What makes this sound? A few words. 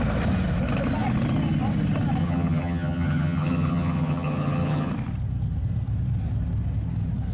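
car engine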